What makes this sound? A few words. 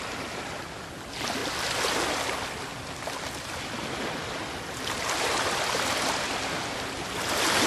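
noise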